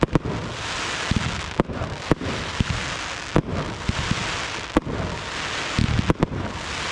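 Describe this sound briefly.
Fireworks display close to the firing line.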